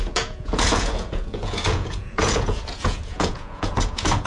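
Steel motorcycle wheel chock being handled and shifted in slotted floor tracking: a quick, irregular run of metal clanks and knocks.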